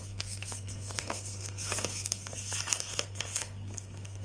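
Paper rustling and crinkling faintly as a folded strip is pinched and creased between the fingers, in short irregular scrapes and ticks, over a faint steady low hum.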